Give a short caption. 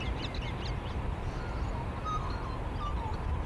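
Small birds chirping and trilling on and off, with short runs of rapid repeated notes, over a steady low rumble.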